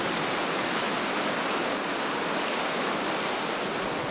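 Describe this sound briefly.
Steady, even rushing of sea surf and wind, without distinct breaks or surges.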